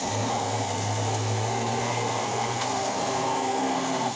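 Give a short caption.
Immersion blender running in four long bursts with brief pauses between them, its motor pitch shifting from one run to the next as it purées tomatoes with ice.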